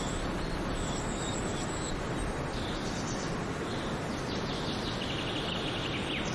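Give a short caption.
Outdoor nature ambience: birds chirping and calling over a steady hiss of background noise, with a high insect drone.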